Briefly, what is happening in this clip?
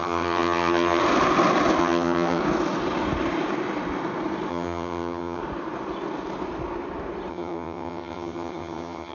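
Hard plastic wheels of a kids' ride-on scooter toy rolling fast down an asphalt street with a rattling rumble.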